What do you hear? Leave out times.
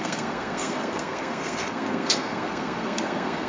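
Cooked blue crab shells being cracked and picked apart by hand, with a few sharp cracks over a steady hiss.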